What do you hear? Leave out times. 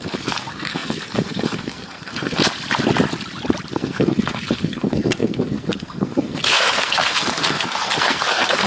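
Pond water splashing and churning as a crowd of feeding fish, snakeheads among them, thrash at the surface, with sharp slaps of fish breaking the water.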